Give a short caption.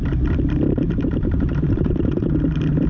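Yamaha XMAX 300 scooter under way, its single-cylinder engine running with heavy wind noise on the camera microphone.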